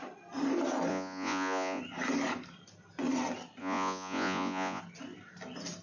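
Steel ladle stirring thick taro-root gravy in a metal pot, a run of separate strokes roughly a second apart.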